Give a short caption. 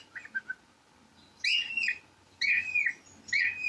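Small birds chirping and twittering in short phrases of quick rising-and-falling notes.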